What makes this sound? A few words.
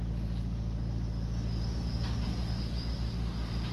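vehicle engine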